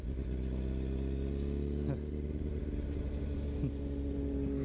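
Kawasaki Ninja ZX-10R's inline-four engine running at a steady pitch while riding, under heavy wind rush on the microphone. The engine note breaks briefly about two seconds in, then holds steady again.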